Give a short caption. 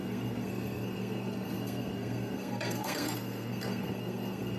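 A metal ladle clinking now and then against a stainless-steel pot and a ceramic plate as noodle soup is served out, about ten short clinks spread over the stretch. A steady hum runs underneath.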